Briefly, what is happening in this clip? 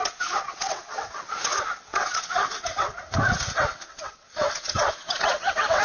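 A pack of Serbian hounds baying over and over in short clustered cries, giving tongue as they run a hare's scent.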